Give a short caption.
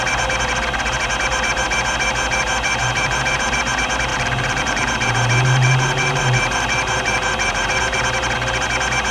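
Epson-Seiko HD-860 20 MB hard drive running.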